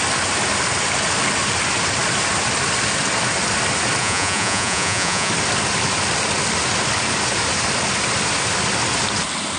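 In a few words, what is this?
falling water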